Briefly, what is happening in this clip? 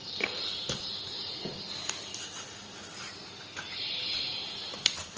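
Adhesive tape being pulled, torn and pressed down by hand on a monitor's metal back panel: crackly peeling and tearing that comes and goes.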